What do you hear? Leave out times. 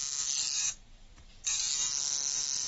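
Electric coil tattoo machine buzzing steadily as its needle outlines a tattoo on skin.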